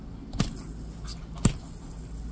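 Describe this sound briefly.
Titanium-and-copper bead spinner being handled: a series of about nine sharp, short clicks at irregular intervals.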